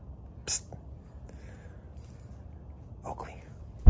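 A quiet stretch with one sharp click just under a second in and a brief, faint breathy sound near the end.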